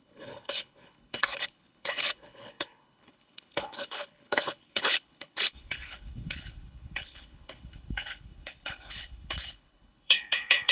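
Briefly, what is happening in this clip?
Cookware clatter: a metal tray, pot and spoon clink, scrape and knock as cooked rice is scraped into a pot and handled.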